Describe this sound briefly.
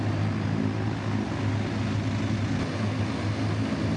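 Parked Boeing 787-8 Dreamliner running, a steady jet noise with a low hum underneath.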